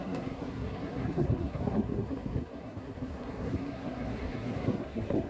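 Pacific Ocean surf breaking and washing ashore, a steady rumbling rush, with wind gusting against the microphone.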